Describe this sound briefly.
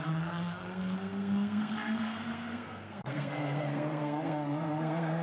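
Race car engines revving hard on the course, the engine pitch climbing and falling again and again as the cars are driven through the gears and corners, with several abrupt changes where one run gives way to another.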